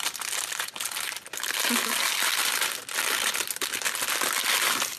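Clear plastic bag crinkling in irregular bursts as it is handled and opened to take a necklace out.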